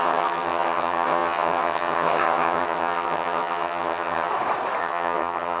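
Shallow muddy stream water splashing and sloshing steadily, churned up as a stick is jabbed in under the roots of the bank.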